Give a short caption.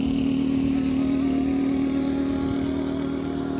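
Motorcycle engine running steadily at cruising speed, heard from on board.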